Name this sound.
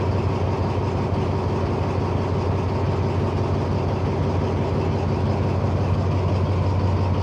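locomotive engine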